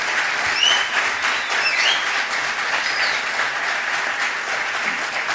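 Concert audience applauding steadily, with a few brief high-pitched glides rising over the clapping between about one and three and a half seconds in.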